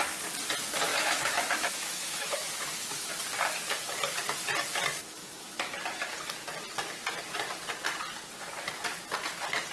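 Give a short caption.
Wire whisk beating eggs in a large bowl, a rapid clicking and scraping, over chopped leeks sizzling in a frying pan.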